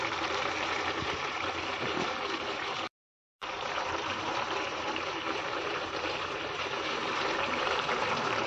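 Thick chana dal bubbling at a steady boil in a frying pan, a continuous bubbling and popping. The sound drops out completely for about half a second a little after three seconds in.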